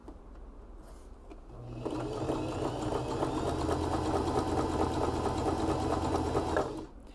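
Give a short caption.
Electric home sewing machine sewing a close zigzag stitch around the edge of an appliqué, set to a short stitch length.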